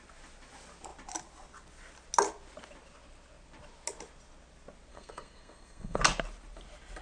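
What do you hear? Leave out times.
Scattered sharp metallic clinks and knocks of a steel bar clamp being handled and fitted to a block of wood on a workbench. Two heavier thumps come late on.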